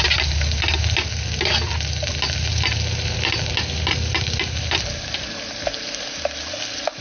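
Chopped green onion, chili, ginger, garlic and orange zest sizzling in hot vegetable oil in a saucepan while being stirred, with frequent sharp clicks of the stirring utensil against the pot.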